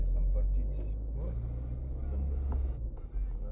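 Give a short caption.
Car cabin noise while driving through town: a low engine and road rumble that grows louder and eases off as the car speeds up and slows, with faint talk in the background.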